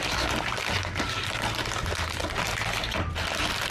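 Irregular crinkling and small clicks of a plastic toy capsule being handled as a small plastic figure is taken out of it.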